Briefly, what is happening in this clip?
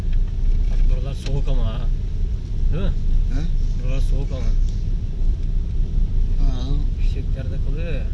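Car cabin rumble from the tyres rolling over a cobblestone road: a steady low drone, with faint voices now and then.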